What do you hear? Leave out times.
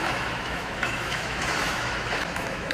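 Hockey skate blades scraping and carving on rink ice, with scattered sharp clicks of a stick blade striking pucks and pucks knocking about.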